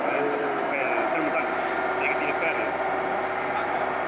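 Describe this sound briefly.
Fire engine running steadily at idle close by, with indistinct voices in the background.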